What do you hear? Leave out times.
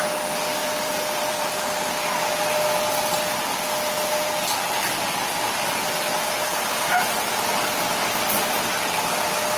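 Steady machine hum and hiss with a constant tone, from a small motor-driven appliance running in the room.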